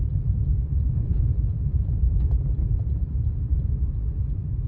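Steady low rumble of a Suzuki car heard from inside the cabin while it is being driven slowly: engine and road noise, with a faint click or two about halfway through.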